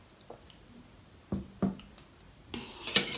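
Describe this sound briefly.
Steel spoon scraping and clinking on a steel plate while scooping up chole gravy, in irregular strokes with short pauses between.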